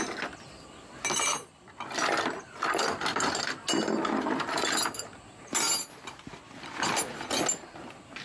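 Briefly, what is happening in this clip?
Metal hand tools (wrenches, sockets, screwdrivers) clinking and clattering as they are pulled from a cloth tool bag and dropped into a bucket of other tools, in irregular bursts of clinks.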